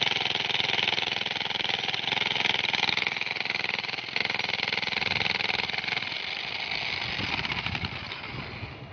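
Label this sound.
jackhammer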